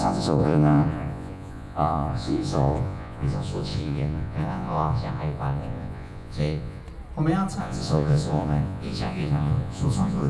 Arts Park - Taipei EXPO Park - Walking through the park
Walking through the park, Environmental sounds, Traffic Sound, Aircraft flying through, Tourist, Clammy cloudy, Binaural recordings, Zoom H4n+ Soundman OKM II
Zhongshan District, Taipei City, Taiwan, 10 February 2014